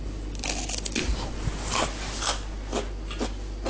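Raw carrot being bitten and chewed: a run of crisp, sharp crunches about half a second apart, the loudest about a second in.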